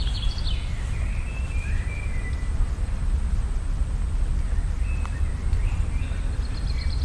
aufnahme september 07 mittags
project: klang raum garten/ sound in public spaces - in & outdoor nearfield recordings
22 April 2008, ~14:00